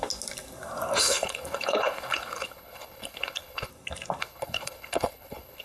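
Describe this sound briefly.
Close-miked chewing of raw yellow stingray: irregular wet clicks and crunches.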